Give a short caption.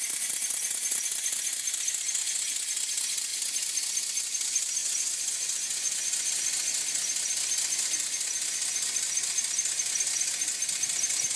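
Working model American La France steam fire engine running and pumping water: a steady high hiss with a very fast, fine ticking chatter.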